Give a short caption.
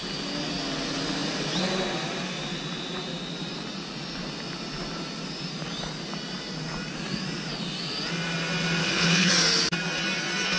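Small toy quadcopter drone's motors whining faintly in the distance, the pitch wavering up and down, over a steady hiss of wind.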